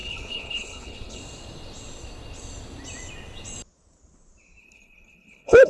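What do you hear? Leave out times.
Woodland ambience of birds and insects.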